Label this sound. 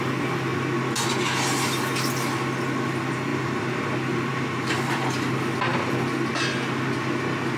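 water tap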